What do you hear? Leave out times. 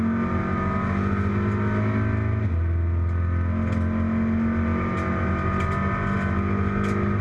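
Race car engine heard from inside the cockpit, accelerating hard: the revs climb.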